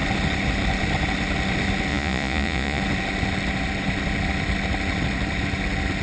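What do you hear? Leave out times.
Gyrocopter engine and propeller running steadily in flight: a constant drone with a steady rushing noise beneath it.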